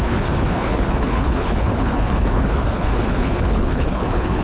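Wind buffeting the microphone: a steady low rumble with a fainter hiss above it.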